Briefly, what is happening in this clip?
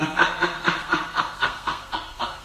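A man laughing.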